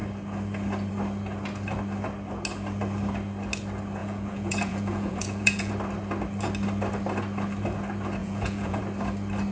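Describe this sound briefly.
Midea front-loading washing machine in its wash cycle: the drum motor hums steadily while the drum turns, tumbling wet clothes with a churning, sloshing noise and scattered clicks.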